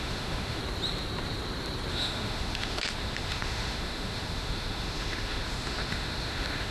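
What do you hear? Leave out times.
Plastic food pouch crinkling as it is handled.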